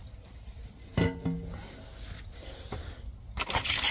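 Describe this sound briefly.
Cast-iron manhole cover being handled.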